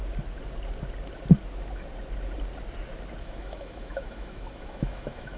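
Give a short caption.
Underwater sound through a submerged camera's microphone: clusters of bubbling and knocking over a steady low rumble of water under a waterfall.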